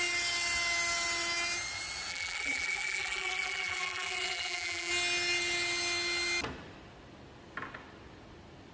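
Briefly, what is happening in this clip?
Radial arm saw running and cutting balau hardwood strips for bed slats.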